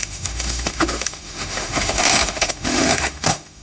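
A plastic VHS clamshell case and its cassette being handled: light rubbing and rustling, with two sharp clicks of plastic about a second apart in the second half.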